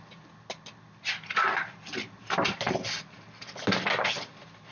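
Pages of a paper picture book being turned and handled: three short rustles about a second apart, the last with a soft thump.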